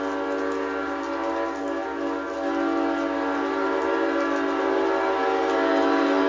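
Nathan M5 five-chime train air horn sounding one long, unbroken chord, held steady and getting a little louder about two and a half seconds in.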